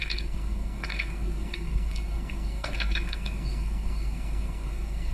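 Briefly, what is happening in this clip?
Computer keyboard keys clicking in short runs of typing, a few keystrokes at a time with pauses between, over a steady low hum.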